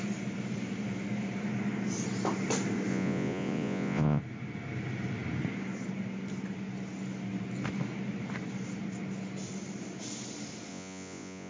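Automatic car wash tunnel machinery running: a steady mechanical hum with hissing water spray, a few clicks, and one sharp knock a little under four and a half seconds in. It grows fainter toward the end.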